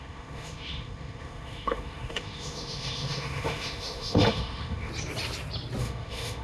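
Light clinks of a metal spoon against a steel pot, then a sharp clank about four seconds in as the pot is set down on the table. Faint bird chirps in the background.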